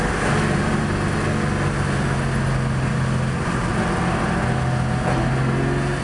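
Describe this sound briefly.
BMW E30 race car's inline-six heard from inside the stripped cabin, running steadily at moderate revs.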